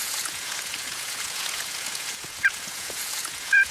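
Hunter's turkey call: a single sharp note, then near the end the start of a run of evenly paced hen yelps, about three a second.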